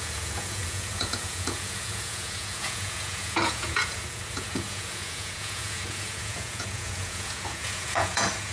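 Ground tomato masala sizzling in oil in a pan, with a spoon scraping and knocking against the pan as cooked rice is stirred in. A steady sizzle runs throughout, broken by scattered knocks, the loudest about three and a half seconds in and twice near the end.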